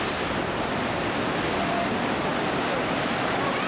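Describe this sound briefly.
Steady, loud rushing of wind and sea by a choppy shore, even and unbroken.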